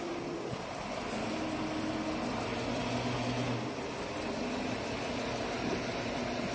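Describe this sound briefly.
Diesel engine of heavy earthmoving machinery working under changing load, its note rising and falling.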